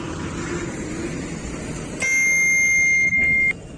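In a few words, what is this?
bus horn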